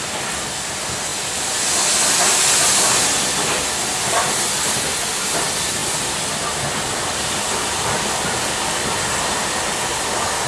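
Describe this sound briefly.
Steam train heard from inside a carriage.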